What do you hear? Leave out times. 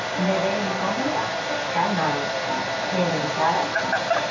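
Blow dryer running into a soft bonnet hood attachment: a steady rushing hum.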